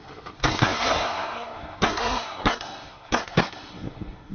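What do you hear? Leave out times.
9mm CZ 75 SP-01 Shadow pistol firing dozens of shots, mostly in quick pairs, with brief pauses between strings as the shooter moves between positions.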